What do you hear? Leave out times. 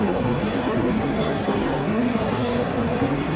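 Jet airliner engines running steadily, with a low hum and a faint high whine over the engine noise.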